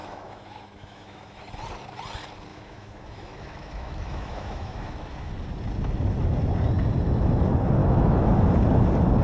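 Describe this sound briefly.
Wind rushing over an action camera's microphone as a skier picks up speed, mixed with the hiss of skis sliding on wet snow.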